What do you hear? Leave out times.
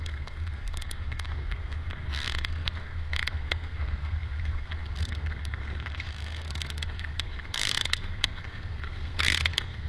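Sperm whales clicking underwater: dense, rapid trains of sharp clicks over a steady low water rumble.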